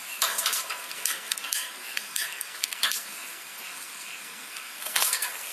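Kerosene heater being lit with a long-nosed lighter: irregular short clicks and small metal rattles from the lighter and the heater's burner and wire guard, over a faint steady hiss.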